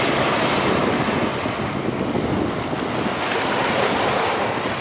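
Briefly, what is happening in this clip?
Small Lake Michigan waves breaking and washing up a sandy beach.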